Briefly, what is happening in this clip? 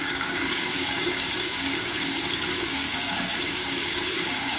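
Water running steadily from a tap into a sink, with a few light knocks and clicks.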